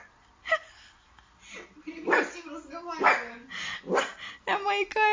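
Miniature pinscher puppy barking: short barks about once a second, quickening into a close run of higher yips near the end.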